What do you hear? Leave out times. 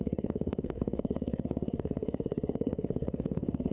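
1998 Yamaha YZ400F four-stroke single-cylinder dirt bike engine under way, its revs rising and falling with the throttle.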